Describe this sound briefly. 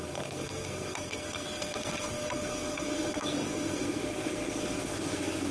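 Outdoor background.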